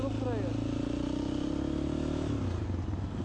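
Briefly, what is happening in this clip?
Honda XR400 single-cylinder four-stroke motorcycle engine running under way.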